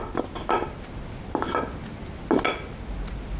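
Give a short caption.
Wooden pegs of a DogSmart puzzle board being lifted out and set back in their wells by hand: scattered wooden clicks, knocks and scrapes.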